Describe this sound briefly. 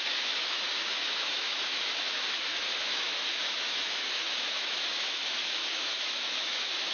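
Waterfall pouring over rocks into a pool.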